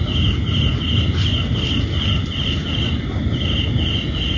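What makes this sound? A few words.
cricket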